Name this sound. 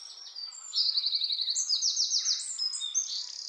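songbird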